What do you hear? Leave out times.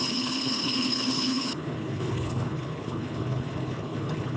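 Harrison metal lathe running while its carbide tool turns a steel bar, a steady mechanical sound with a high-pitched whine.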